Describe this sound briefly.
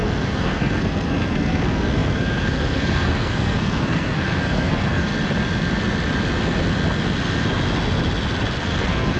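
Paramotor engine and propeller running steadily in flight, heard from a few metres behind.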